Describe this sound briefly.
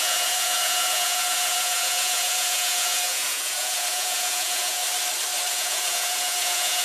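Benchtop bandsaw running, its blade cutting through a thick wooden block: a steady motor whine under the rasp of the cut.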